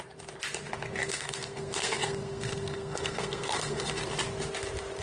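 Plastic packet of offset fishing hooks being opened and handled: faint crinkling and scattered light clicks.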